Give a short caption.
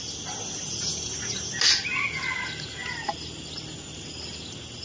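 Steady high-pitched insect chorus.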